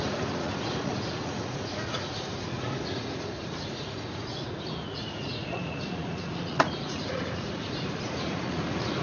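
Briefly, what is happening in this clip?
Water from a hose running and splashing onto a monkey's fur and into a plastic basin as it is washed.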